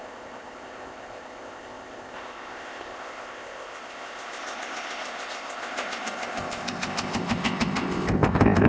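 Electric kick scooter towing a canoe on a small wheeled trolley, rolling on asphalt. The rolling noise swells as it comes close and is loudest near the end, with a fast, even ticking on top.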